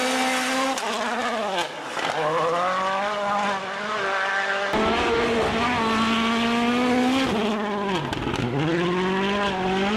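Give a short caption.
Citroën DS3 WRC rally car's turbocharged four-cylinder engine revving hard on a gravel stage, its pitch climbing and dropping with quick gear changes and lifts, over tyre and gravel noise. The sound cuts abruptly several times between passes.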